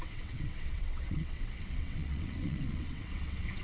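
Low, steady rumble of a motor yacht under way, its engines and hull noise heard from the flybridge.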